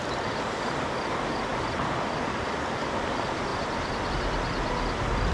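Steady rush of flowing river water. A low rumble builds in the second half.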